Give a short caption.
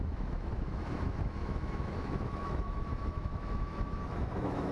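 Go-kart engine running hard, heard from the driver's seat of a Birel N35 kart. The engine note climbs slowly through each stretch.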